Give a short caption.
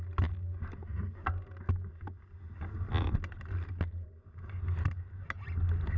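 Steady low rumble of a moving camera rig on a brushy dirt trail, with many sharp clicks and crackles of twigs, leaves and branches. The rumble drops away briefly a few times.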